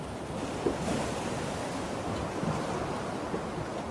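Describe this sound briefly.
Sea surf washing against rocks, a steady rush of water.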